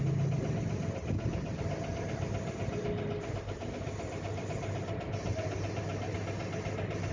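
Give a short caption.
Large drum washing machine running.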